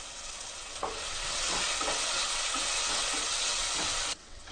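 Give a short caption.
Sliced onions sizzling as they fry in ghee in a pan, stirred with a wooden spatula.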